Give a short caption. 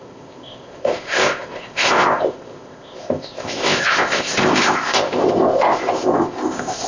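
An LCD monitor's backlight assembly being pried and lifted apart by hand.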